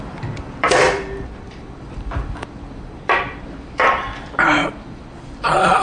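Shot glasses knocked down onto a table: a sharp, ringing knock about a second in, then two more knocks a few seconds later.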